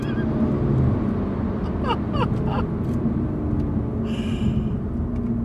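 Toyota A90 Supra's B58 turbocharged straight-six, fitted with a Pure800 turbo, heard from inside the cabin running steadily just after a hard roll-on pull, with tyre and road noise under it. A short sharp tap near the end.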